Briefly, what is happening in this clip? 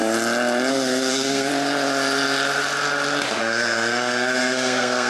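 Ford Fiesta Rally3 rally car's three-cylinder turbo engine running hard at high revs as it passes and pulls away.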